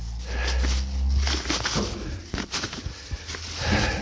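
Plastic bags rustling, with light clicks and knocks, as a potted banana seedling in its polybag is handled in a plastic wheelbarrow. A low rumble runs under the first second and a half.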